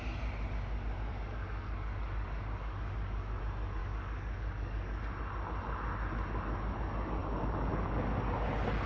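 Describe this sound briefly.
Norfolk Southern 1166, an EMD SD70ACe diesel locomotive, pulling a train slowly forward: a steady low engine throb with wheel and rail noise, growing louder as it approaches.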